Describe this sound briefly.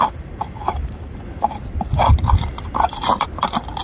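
Nylon bristle brush scrubbing and scraping inside a plastic rain-gauge funnel in short, irregular strokes with small plastic clicks, clearing out spider webs.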